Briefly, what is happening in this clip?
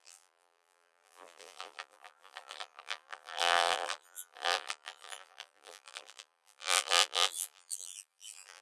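Wooden flat-pack cat-furniture panels and tubes knocking and clattering irregularly as they are picked up and set down on a parquet floor.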